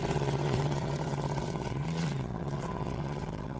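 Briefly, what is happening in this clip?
New Holland 3630 tractor's three-cylinder diesel engine running hard under heavy load, pulling a 12x12 disc harrow through soft soil.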